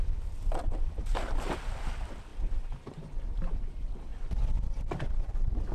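Wind buffeting the microphone on an open boat, with a rushing splash about a second in as a thrown cast net lands on the water.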